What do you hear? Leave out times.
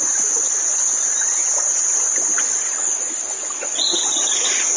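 Steady, high-pitched chorus of insects in the trees.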